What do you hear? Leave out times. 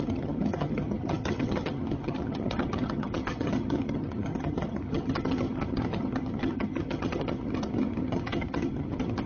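Aerial fireworks display: rapid, overlapping bangs of shells bursting, one after another without a break, over a continuous low rumble.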